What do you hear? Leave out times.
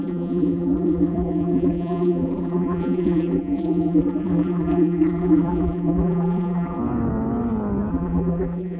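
Autograss saloon car engines revving hard as the cars race round a dirt track.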